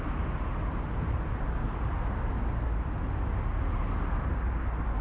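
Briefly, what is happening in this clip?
Road traffic on a busy street: a steady wash of car engines and tyres with a deep rumble, swelling several times as cars pass close by.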